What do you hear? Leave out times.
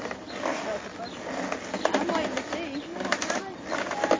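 Indistinct chatter of onlookers throughout, with irregular scraping and knocking as a Clydesdale colt rubs its rump against a fence rail to scratch an itch.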